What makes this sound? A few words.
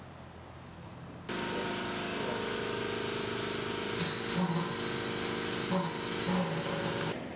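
machinery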